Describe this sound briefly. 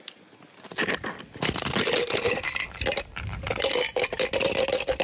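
Small die-cast toy cars rattling and clacking inside a clear plastic capsule as it is shaken, with cars tumbling out and clattering onto concrete.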